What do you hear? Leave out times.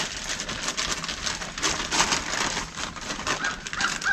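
Thin plastic wrapping crinkling and rustling as it is pulled along and off a new wooden canoe paddle.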